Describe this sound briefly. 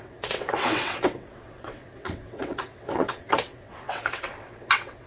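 Irregular light plastic clicks, taps and knocks from a Toyota STF17 home sewing machine's housing as it is turned on the bench and its white plastic end cover is fitted back on by hand.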